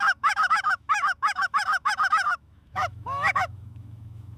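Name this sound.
goose call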